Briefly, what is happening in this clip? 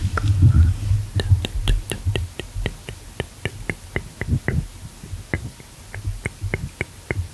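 Fingertip tapping and scratching close on a microphone's body.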